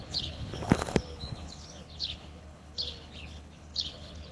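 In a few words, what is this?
birds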